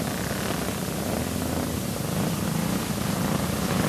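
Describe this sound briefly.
Several flathead-engined racing go-karts running together at pace speed before the green flag: a steady, droning engine note that swells a little as the pack passes.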